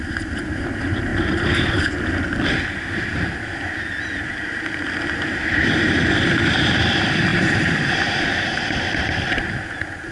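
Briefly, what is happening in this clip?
Wind rushing loudly over the camera's microphone in free fall.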